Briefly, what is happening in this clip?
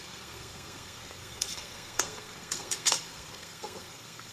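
Thin magur fish curry bubbling with a steady sizzle in a kadai.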